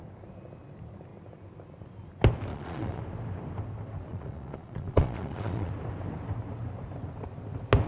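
Fireworks shells bursting: three sharp bangs spaced about two and a half to three seconds apart, each trailed by echo, over a steady low rumble.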